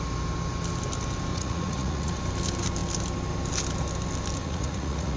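Steady low hum inside a parked car, with scattered light ticks and clicks from about half a second in.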